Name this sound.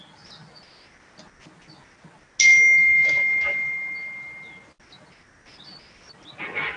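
notification ding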